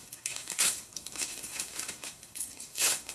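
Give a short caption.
Crinkling of a foil booster-pack wrapper being handled.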